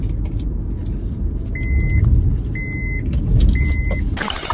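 Steady low rumble of a car driving, heard from inside the cabin. Near the middle come three short high-pitched beeps about a second apart, and a brief loud noise just before the end.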